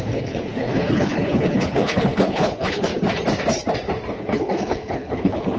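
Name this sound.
train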